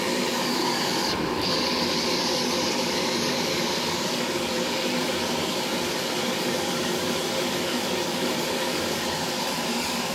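Steady hum of a small motor with an even hiss over it; the high part of the hiss briefly thins about one and a half seconds in.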